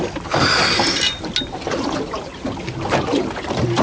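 Water moving against the hull of a small boat at sea, a low steady wash, with a short rush of noise about half a second in and a single sharp click about a second later.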